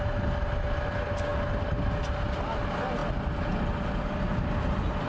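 Volvo semi-truck's diesel engine idling close by: a steady low rumble with a constant thin whine above it.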